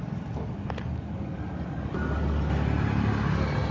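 A car engine idling steadily, with a sharp click about a second in. The idle rumble grows a little louder about two seconds in.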